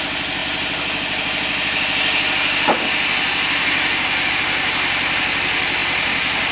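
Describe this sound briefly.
Band sawmill running steadily while cutting mango wood, a constant hiss over a low machine hum.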